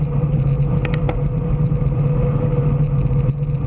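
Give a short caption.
Steady road and wind noise from a moving vehicle, with a constant low hum and scattered small knocks and rattles.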